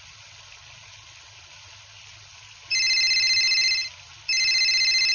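A telephone ringing twice, each ring a fast trill lasting about a second, starting about two and a half seconds in, over a steady rushing noise.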